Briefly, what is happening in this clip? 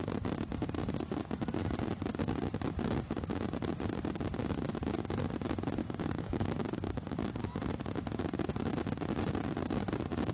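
Starmine fireworks barrage: shells launching and bursting in rapid succession, blending into a continuous loud rumble thick with sharp cracks.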